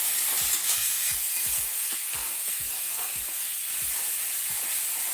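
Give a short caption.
Small dried shrimp sizzling in hot oil in an iron kadai, with a metal spatula scraping and tapping against the pan as they are stirred.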